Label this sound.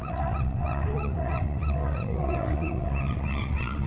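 gull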